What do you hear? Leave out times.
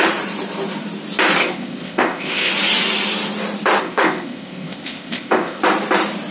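Chalk on a blackboard while writing and drawing.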